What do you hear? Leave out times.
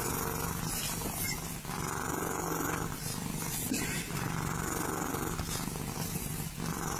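Domestic cat purring faintly, the purr swelling and fading in slow cycles with its breathing.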